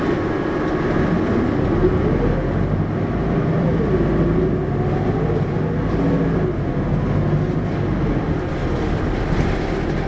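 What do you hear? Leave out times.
Hino QDG-KV290N1 city bus under way, heard from on board: a steady diesel engine drone with road noise.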